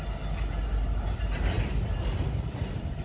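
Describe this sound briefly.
EMD SD70ACu diesel locomotive and freight cars passing close by: a deep, heavy engine and wheel rumble that slowly fades as the train moves along, with a few short sharp squeals or metallic clanks from the wheels.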